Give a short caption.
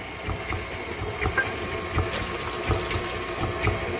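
Electric stand mixer running steadily, creaming a thick mixture as powdered sugar is worked in, in a stainless steel bowl.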